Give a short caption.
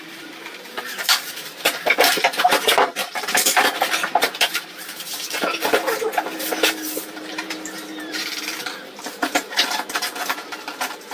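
Hand tool scraping and clicking against a papered wall: irregular short scrapes mixed with sharp taps and small metallic clinks.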